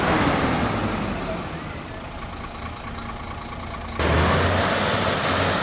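Diesel engine of a HOWO T7H tractor unit running with a pulsing low rumble, under loud wind rush on the microphone that eases off for a couple of seconds and comes back suddenly about four seconds in.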